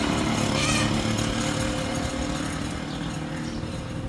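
An engine running steadily in the background, with a brief higher-pitched sound about a second in.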